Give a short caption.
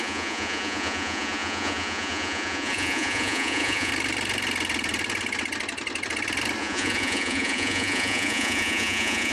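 Massey Ferguson 45-horsepower tractor's diesel engine running steadily under load as it pulls a spring-tine cultivator through soft soil, where the tractor slips a little.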